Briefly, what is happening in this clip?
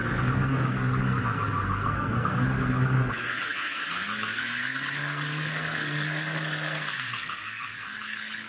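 Volvo 740 drifting: tyres squealing almost without a break while the engine revs up and down under power. The sound changes abruptly a few times.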